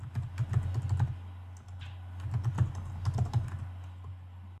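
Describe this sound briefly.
Typing on a computer keyboard.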